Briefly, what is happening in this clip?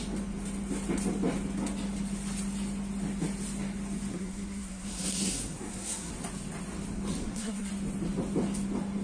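Passenger train sound: a steady rumble under a constant low hum, with scattered short clicks and knocks.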